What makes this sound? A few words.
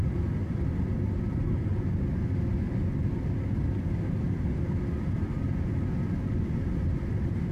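rumble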